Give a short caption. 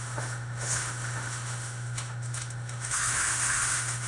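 Plastic wrapping rustling and crinkling in a few short bursts as it is handled.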